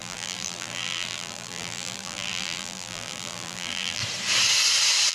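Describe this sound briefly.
Steam locomotive hissing softly with a few faint puffs.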